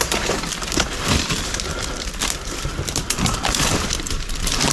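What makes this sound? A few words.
bird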